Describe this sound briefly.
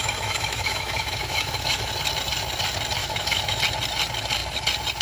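Cordless drill running steadily with a spade bit boring through a block of hardened sugar.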